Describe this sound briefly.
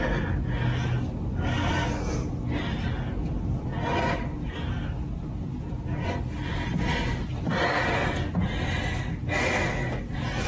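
A woman breathing hard during incline push-ups.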